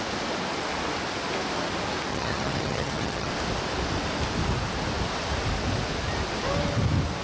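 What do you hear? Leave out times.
Shallow mountain stream rushing over rocks, a steady hiss of flowing water.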